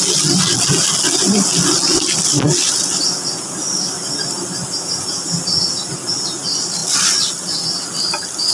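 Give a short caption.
Swarm of giant honey bees buzzing around an opened wild comb, a steady high insect drone.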